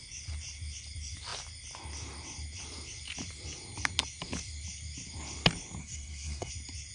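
Crickets chirping in a steady, evenly pulsing chorus. A few sharp clicks come in the second half, the loudest about three quarters of the way through.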